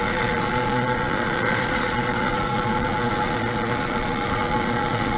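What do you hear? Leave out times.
YD100 two-stroke motorized-bicycle engine running at a steady speed, its pitch holding level throughout.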